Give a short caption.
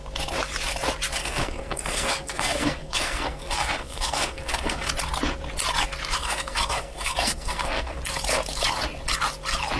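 Soft crushed ice being bitten and chewed close to the microphone: dense, irregular crunching that keeps up throughout.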